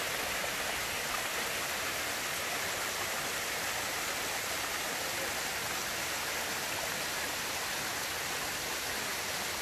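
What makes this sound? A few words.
waterfall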